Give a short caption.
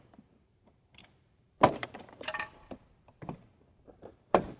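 Plastic rear pillar trim panel of a Honda Accord being pried loose by hand: scattered clicks and knocks.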